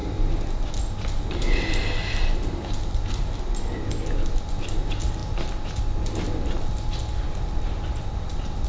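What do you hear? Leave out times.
Light, irregular taps and clicks of a small paintbrush being dabbed onto paper, over a low steady hum.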